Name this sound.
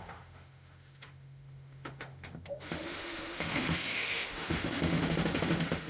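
power drill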